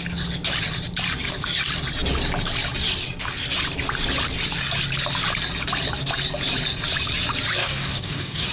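Silicone whisk beating thin milky white sauce in a non-stick pan: continuous sloshing and splashing, with many small quick taps of the whisk against the pan. The sauce is still runny, the rest of the milk just whisked in.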